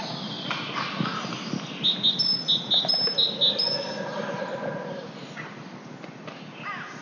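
Wild birds calling and singing, with a burst of loud, rapid repeated chirps starting a little under two seconds in and lasting about two seconds.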